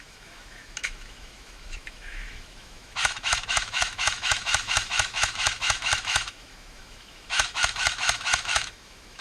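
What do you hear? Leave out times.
Airsoft gun firing in rapid strings of shots, several bursts of evenly spaced sharp clicks.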